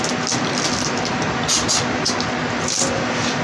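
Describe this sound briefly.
Small crabs being eaten by hand: irregular sharp crackles and snaps of shell being broken and picked apart, with chewing in between.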